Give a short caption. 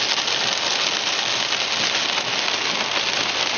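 Heavy downpour hammering on a car's windscreen and roof, heard from inside the moving car as a dense, steady hiss, so heavy that the wipers cannot keep the glass clear.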